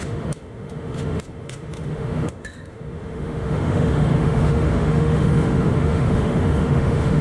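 Metal spoons clinking and scraping against a stainless steel mixing bowl while a zucchini pancake batter is stirred, with a quick run of sharp clicks in the first three seconds. About three and a half seconds in, a steady rushing noise with a constant low hum sets in and holds.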